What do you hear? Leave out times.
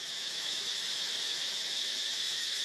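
Steady, high, shrill chorus of forest insects.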